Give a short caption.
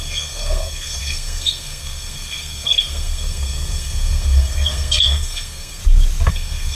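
Permanent marker (Sharpie) squeaking on paper as lines are inked: a few short squeaks.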